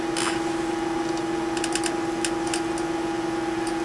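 Scattered keystrokes clicking on a computer keyboard, over a steady low hum.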